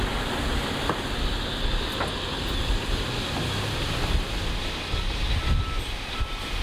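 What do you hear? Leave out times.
Diesel engines of heavy earthmoving machinery (dump trucks and a bulldozer) running steadily.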